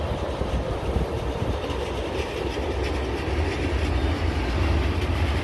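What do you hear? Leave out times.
Freight train of tank cars rolling past.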